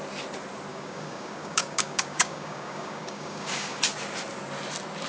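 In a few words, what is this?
clicks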